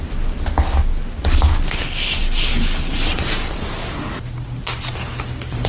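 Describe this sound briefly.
Metal tweezers handling paper stickers: soft rustles of sticker paper and light clicks as a sticker is pressed onto a diary page and small stickers are picked off a sticker sheet.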